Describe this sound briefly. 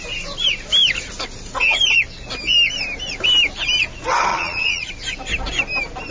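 A flock of three-month-old Silkie and Ayam Cemani chickens peeping and cheeping continuously, many short high chirps overlapping one another, with scattered light taps.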